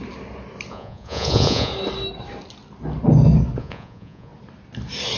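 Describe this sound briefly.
Close-up eating sounds: wet chewing and lip smacks, with fingers gathering rice on a banana leaf, in short irregular bursts.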